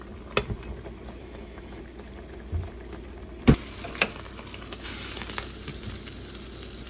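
Eggs frying in oil in a small nonstick pan, with a soft sizzle and spitting of the oil. A sharp clack about three and a half seconds in as a glass lid is set on the pan, and the sizzle grows brighter under the lid before stopping abruptly near the end.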